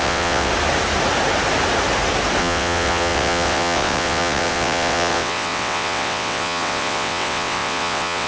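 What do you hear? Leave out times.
Steady rush of a fast-flowing mountain river running over rocks, with a few sudden shifts in level.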